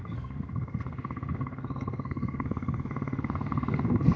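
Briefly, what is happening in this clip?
2002 Royal Enfield's single-cylinder engine running as the motorcycle approaches.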